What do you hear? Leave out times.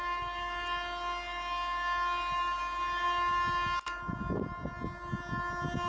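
WAP-7 electric locomotive's air horn held in one long blast as it approaches at high speed, growing louder.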